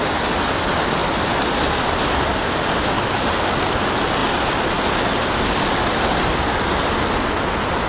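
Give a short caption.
Fountain water jets splashing into a shallow basin: a steady rush of water.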